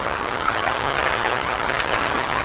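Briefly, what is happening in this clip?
Steady rush of running water.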